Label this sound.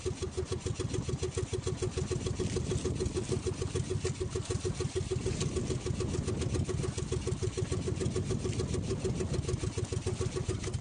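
boat engine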